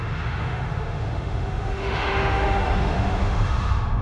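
Low, steady spaceship-engine rumble, swelling about two seconds in.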